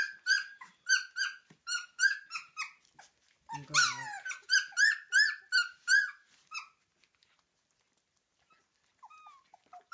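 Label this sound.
puppy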